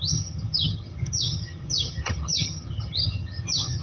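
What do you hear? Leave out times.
A bird calling over and over.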